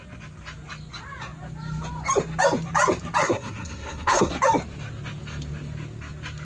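A dog barking in quick runs of sharp, falling-pitched barks: about five in a row around the middle, then three more a second later. Faint whines come before them.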